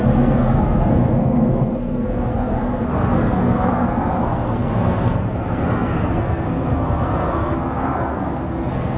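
Heavy-truck highway traffic: diesel engine drone and tyre noise from passing trucks and cars. A truck's steady engine drone fades about one and a half seconds in, then tyre and engine noise builds again as a Scania R-series V8 tractor unit approaches.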